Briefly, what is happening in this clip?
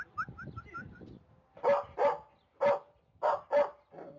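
Belgian Malinois barking.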